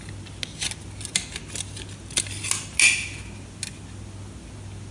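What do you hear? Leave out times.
Folding waist-level viewfinder hood for a Kiev 88 being collapsed by hand: a series of sharp metal clicks and snaps as the magnifier and side panels fold down.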